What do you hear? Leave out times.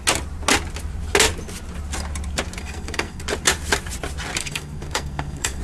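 Irregular sharp plastic clicks and knocks from the parts of an opened Brother DCP-T710W inkjet printer being handled and fitted by hand.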